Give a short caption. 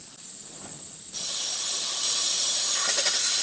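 Compressed air hissing out of the blower jet in a miniature live-steam locomotive's smokebox as the blower valve is opened.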